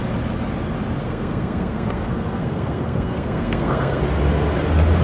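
Range Rover Sport SUV driving slowly past at close range: engine and tyre noise, a low rumble that gets louder near the end as it draws level.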